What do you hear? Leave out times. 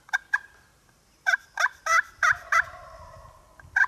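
Turkey yelping: three single yelps.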